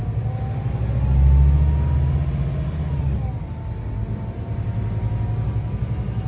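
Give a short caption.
Scania K360 coach's five-cylinder diesel and driveline heard from inside the passenger cabin while under way.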